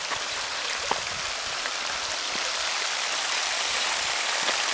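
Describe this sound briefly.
Shallow spring water trickling over travertine rock.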